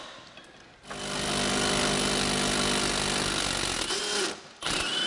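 A sharp clank, then a cordless impact wrench hammering steadily for about three seconds at the rear wheel hub, loosening the axle nut. A second, shorter run of the impact wrench with a high whine comes near the end.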